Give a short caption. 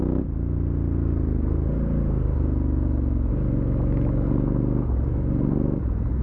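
Honda CRF1100L Africa Twin's parallel-twin engine running on a gravel mountain track, its note rising and falling in steps with throttle and gear changes.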